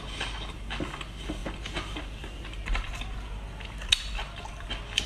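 Close-miked chewing of a garlic-topped oyster: a run of small wet mouth clicks and smacks. A sharp click about three and a half seconds in, as an oyster shell on the plate is handled.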